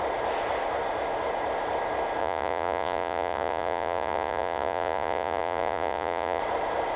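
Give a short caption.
Diesel switching locomotive running steadily, an even low throb with a faint high hum, and a few faint clicks.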